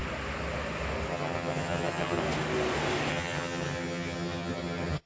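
Highway traffic noise as a coach bus approaches, its engine a steady low hum rising slightly in pitch. There is a single click about four and a half seconds in, and then the sound cuts out for a moment at an edit.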